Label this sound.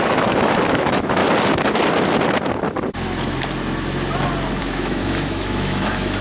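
motorboat engine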